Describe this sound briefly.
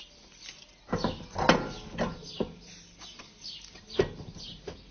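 Clunks and knocks of a car wheel being hung back on its hub and its wheel nuts fitted.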